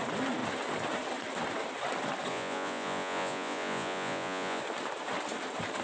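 Steady rain falling, an even hiss of drops.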